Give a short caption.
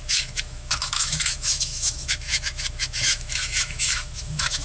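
Paper rustling and crinkling as hands fold small white paper triangle units for 3D origami, in scattered short crackles.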